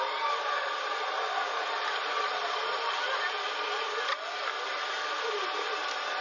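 Steady rubbing and scraping of floor cleaning with a long-handled squeegee on a wet tile floor, with short squeaky glides.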